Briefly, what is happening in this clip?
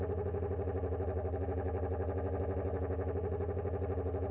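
Honda Hornet motorcycle idling steadily through a straight-through exhaust, a 3-inch pipe with no muffler.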